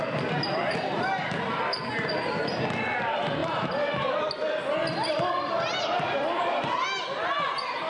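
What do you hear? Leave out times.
A basketball being dribbled on a hardwood gym floor amid the chatter of children and spectators.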